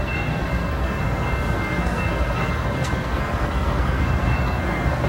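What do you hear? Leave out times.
BNSF diesel-electric freight locomotive approaching, its engine making a loud, steady low rumble.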